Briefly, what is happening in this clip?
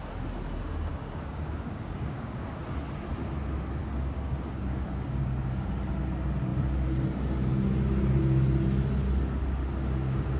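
Street traffic.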